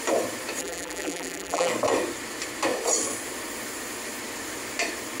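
Wooden spatula knocking and scraping against a nonstick pan while stirring ground pork in tomato sauce: irregular strokes, the loudest around two seconds in and again near the end.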